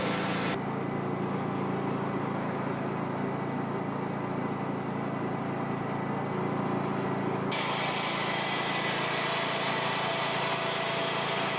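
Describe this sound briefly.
John Deere lawn tractor engine running steadily, recorded up close while riding on lake ice.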